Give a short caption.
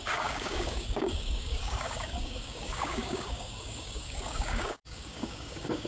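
Water splashing and sloshing in uneven bursts, with a few sharp knocks, over a steady high-pitched hiss.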